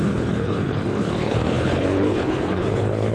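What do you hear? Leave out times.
Pit bike engine revving hard, its pitch climbing and dropping again and again as the bike laps the track.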